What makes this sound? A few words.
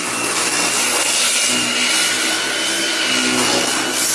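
orbital sander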